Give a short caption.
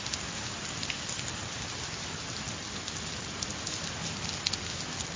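Steady rain falling on stone paving and garden plants, a dense even hiss with many small drop ticks.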